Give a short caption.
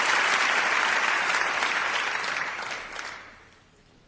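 Theatre audience applauding.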